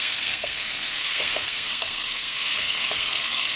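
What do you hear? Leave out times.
Thin-sliced pork and onion sizzling steadily in a hot frying pan as they are stirred with chopsticks, with occasional light clicks of the chopsticks.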